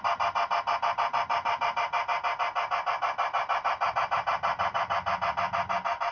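Steam chuff from a G scale model steam locomotive's sound unit: a fast, even chuffing of about ten beats a second as the locomotive runs.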